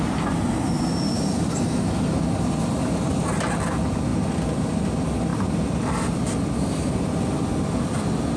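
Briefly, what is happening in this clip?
JCB 3DX backhoe loader's diesel engine running steadily under digging load as the backhoe bucket works through wet mud and gravel, with occasional short clanks and scrapes from the bucket and arm.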